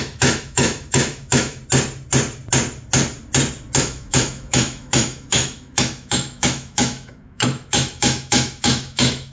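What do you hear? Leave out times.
Hammer blows on a large steel bolt used as a drift, driving the old wooden handle out of the eye of an axe head clamped in a vise.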